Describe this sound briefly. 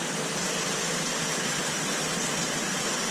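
Steady hiss of aquarium water circulation and filtration equipment, with a few faint clicks.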